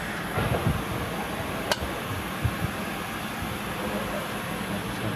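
Saw-blade top and face grinding machine running with a steady hiss. A single sharp click about one and a half seconds in.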